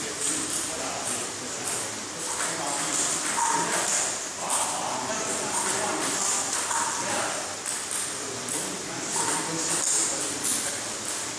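Indistinct talk between people, broken by a few scattered sharp clicks or taps.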